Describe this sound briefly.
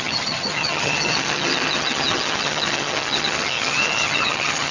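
A resting seabird flock of gulls, terns and black skimmers calling: quick series of short high notes and a few wavering calls, over a steady wash of surf and wind.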